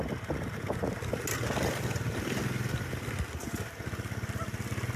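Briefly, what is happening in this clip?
A small vehicle engine running steadily at low speed with an even, rapid pulse, with a few short knocks and rustles over it.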